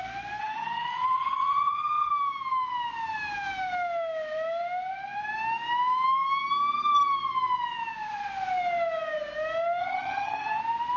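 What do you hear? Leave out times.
Fire engine sirens on wail, rising and falling in pitch, with truck engine and traffic noise underneath.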